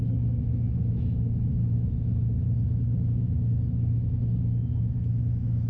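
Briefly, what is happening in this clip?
Steady drone of a Cessna 310R's twin six-cylinder Continental engines and propellers at low power, heard from inside the cockpit as the plane rolls out and slows on the runway after landing.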